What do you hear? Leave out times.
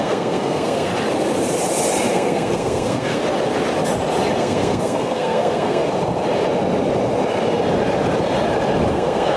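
Class 66 diesel locomotive's two-stroke EMD V12 engine drones steadily as it approaches, louder as it nears.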